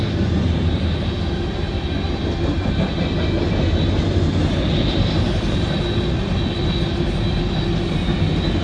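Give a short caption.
Freight train's covered hoppers and tank cars rolling past.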